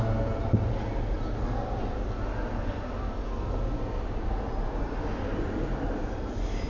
Sultanahmed Camii, Istanbul - Quran recitation
Istanbul, Turkey, 5 September 2010